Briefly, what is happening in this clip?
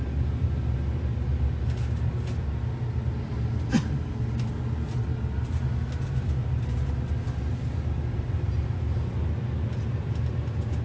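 Inside a coach bus under way: steady engine and road rumble.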